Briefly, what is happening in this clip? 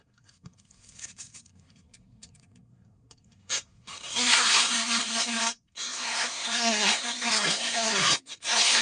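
Cordless oscillating multi-tool plunge-cutting into a plaster ceiling.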